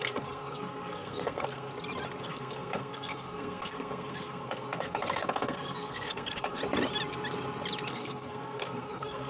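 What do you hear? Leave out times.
Metal shanty-frame tubes knocking and clattering against a plastic sled as the frame is fitted.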